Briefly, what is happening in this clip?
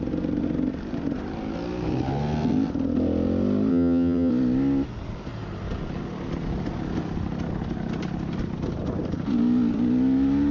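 Enduro dirt bike engine under way, revving up and falling back again and again as the rider accelerates and shifts.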